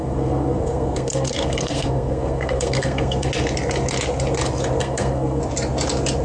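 Baking paper crackling in short, irregular clicks as it is peeled off the top of a baked sponge cake. The loudest crackle comes about three and a half seconds in, over a steady low hum.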